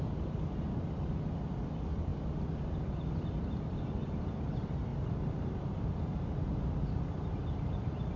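Steady outdoor background rumble with faint short high chirps now and then.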